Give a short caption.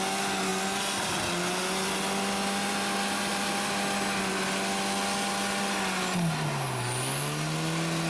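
Turbocharged Toyota engine in a rock-crawling buggy under load. It blips in quick revs.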